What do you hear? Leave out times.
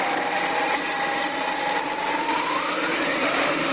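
Small electric motor spinning a 3D-printed propeller through a 1:1 printed gear drive, run up in air on the bench. Its whine rises in pitch as it spins up, holds steady.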